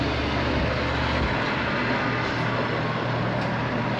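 Steady street traffic noise, with a low vehicle rumble that fades out about one and a half seconds in.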